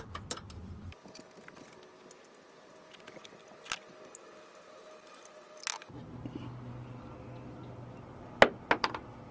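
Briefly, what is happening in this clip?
Scattered metallic clicks and clinks of a 10mm wrench working the exhaust pipe nuts at a scooter's cylinder head.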